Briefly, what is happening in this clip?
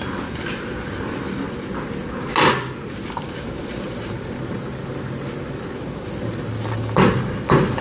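Kitchen pot sounds: a metal spoon stirring and knocking against a stainless steel saucepan, with a stretch of liquid splashing or pouring, and a few sharp clinks of metal and a glass lid.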